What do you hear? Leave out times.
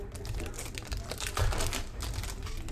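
Foil trading-card pack being torn open and crinkled while the cards are pulled out, in two crackly spells.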